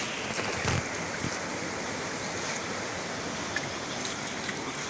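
Steady rush of water flowing over the rocks of a shallow mountain stream, with a faint knock about a second in.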